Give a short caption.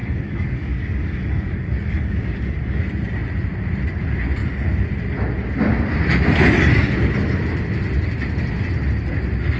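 Union Pacific freight cars rolling past on the track.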